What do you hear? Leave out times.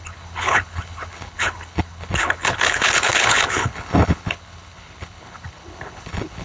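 Plastic cereal-box liner bag crinkling.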